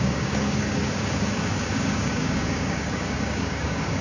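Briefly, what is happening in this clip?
Heavy diesel engines of an asphalt paver and a UD Trucks Quester dump truck running steadily, mixed with street traffic, as one even rumble with no distinct events.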